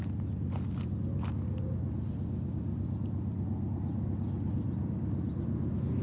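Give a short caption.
Diesel-electric freight locomotives running under load as they approach, pulling a double-stack container train: a steady low engine rumble that slowly grows louder.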